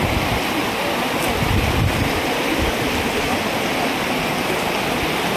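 A river running high and fast over rocks: a steady, even rush of water. A few low thumps come about one and a half seconds in.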